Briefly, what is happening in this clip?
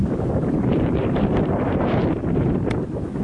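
Wind buffeting the microphone in loud, uneven gusts.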